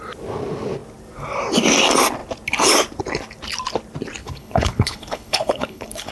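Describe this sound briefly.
Close-miked chewing of a mouthful of rice and doenjang stew, with many small wet mouth clicks.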